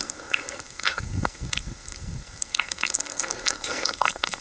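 Full upper and lower dentures clicking together, close-miked: a string of irregular sharp clicks, with wet saliva sounds from the mouth.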